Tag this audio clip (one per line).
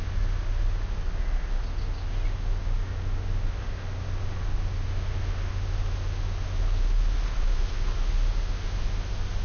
Field-recording
Nature
Birds